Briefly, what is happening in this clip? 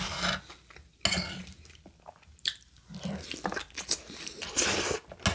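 Close-miked chewing of a mouthful of steak burrito, with wet mouth sounds coming in uneven, irregular bursts.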